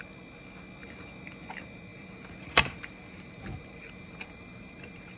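Mouth sounds of someone chewing a bite of soft blueberry muffin: small scattered clicks and smacks, with one sharper click about two and a half seconds in. A faint steady high tone runs underneath.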